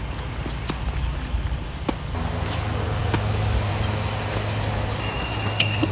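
Tennis balls being struck and bouncing during a rally: a handful of faint, sharp pops spaced a second or so apart, over a steady low rumble.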